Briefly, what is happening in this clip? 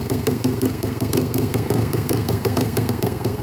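Single-cylinder engine of an underbone road-race motorcycle idling loudly through its race exhaust, with a rapid, even beat.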